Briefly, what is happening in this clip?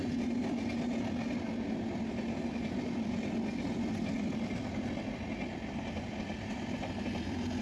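Express train's LHB passenger coaches rolling past on the track.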